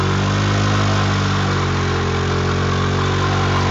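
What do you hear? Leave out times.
150cc scooter engine held at high revs during a burnout while its rear tyre spins against the ground.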